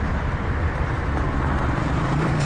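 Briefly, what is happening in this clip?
Street traffic noise: a steady rumble of passing vehicles.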